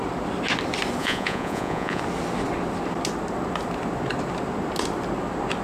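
Small sharp clicks and taps of a clear plastic phone case being handled and pressed onto a vivo X100 Pro smartphone. A quick cluster of clicks comes about half a second in, then single clicks here and there, over a steady low hiss.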